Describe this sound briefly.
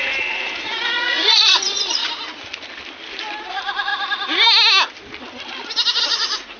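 A pen full of young goats, mostly Sojat bucks, bleating over and over, many quavering calls overlapping one another.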